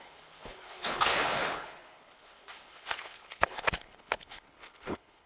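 Body-worn camera jostled as its wearer walks through a doorway: a click, then a loud rustle lasting about a second, then a quick run of sharp clicks and knocks, fading to faint room noise.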